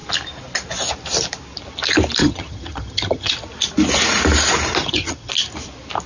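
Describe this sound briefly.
A person eating fish curry close to the microphone.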